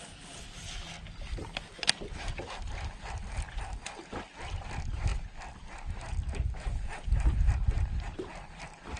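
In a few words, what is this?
boat motor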